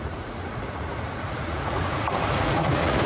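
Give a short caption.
JR 211 series electric train passing close by.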